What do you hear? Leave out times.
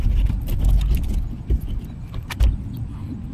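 Knife filleting a fish on a plastic cutting board: scattered clicks and scrapes of the blade through flesh and bone and against the board.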